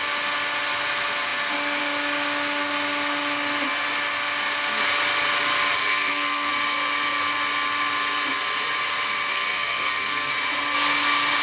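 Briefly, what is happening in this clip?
CNC router spindle at 18,000 rpm with a 30-degree V-bit cutting into wood.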